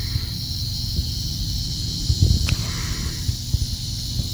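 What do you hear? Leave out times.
Steady, even, high insect chirring.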